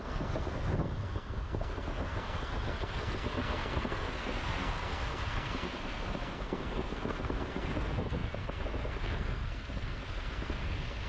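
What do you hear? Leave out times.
Steady wind rushing and buffeting over the microphone of a camera riding along on a moving bicycle, a constant low rumble with a hiss over it.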